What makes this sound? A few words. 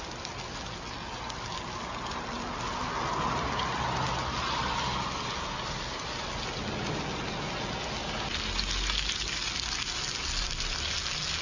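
frying fish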